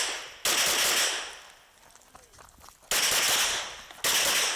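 Semi-automatic pistol shots fired in rapid succession, loud enough to clip the microphone. One pair comes in the first second and another about three seconds in, with a short pause between the pairs.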